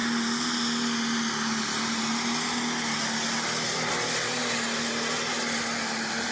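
Diesel pulling tractor of about 2000 horsepower running flat out under full load as it drags the brake sled down the track: a loud, steady engine noise with a steady drone. It stops suddenly near the end.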